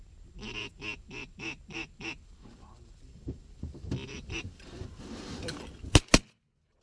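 A quick run of about six quacking calls, a few more about four seconds in, then shotgun blasts: two close together about six seconds in and a rapid volley about a second later.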